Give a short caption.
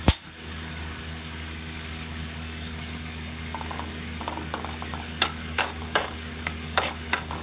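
A metal spoon scraping and clinking against a metal wok as minced garlic and belacan are stirred and sautéed, with many sharp clicks and scrapes.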